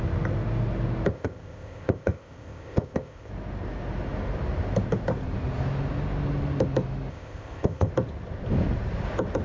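A hammer tapping on the metal of a Putzmeister concrete pump's water pump during repair. The taps are irregular and come in twos and threes, each ringing briefly, over a steady low machinery hum.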